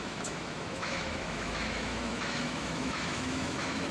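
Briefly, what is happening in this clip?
London buses pulling away and passing close, their engines running and revving up as each one moves off.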